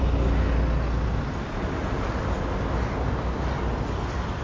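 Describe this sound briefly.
Road traffic noise.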